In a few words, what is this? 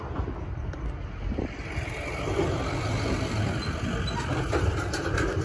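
truck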